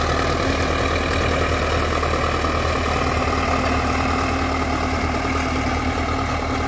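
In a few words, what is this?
tractor engine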